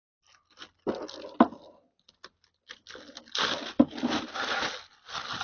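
Clear plastic bag crinkling and rustling as a power adapter is pulled out of it. It comes in bursts, starting about half a second in, and is louder and longer in the second half.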